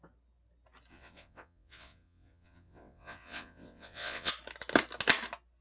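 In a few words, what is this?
plastic packaging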